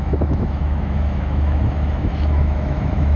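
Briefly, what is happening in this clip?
Low, steady diesel drone of a passing container ship and its escort tugboat, with wind on the microphone.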